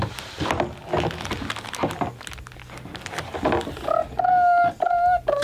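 Plastic wrapping crinkling and rustling as pipe cleaners are pulled from their pack, then, from about three and a half seconds in, a high voice humming a few held notes of a tune.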